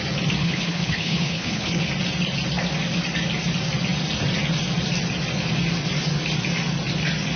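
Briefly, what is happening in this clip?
Hot oil sizzling steadily in a kadai as stuffed brinjals are put in one at a time, with a few light clicks and a steady low hum underneath.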